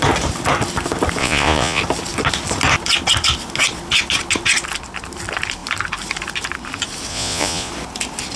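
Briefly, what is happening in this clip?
Wooden spoon stirring a thick peanut-powder mixture in a small glass bowl.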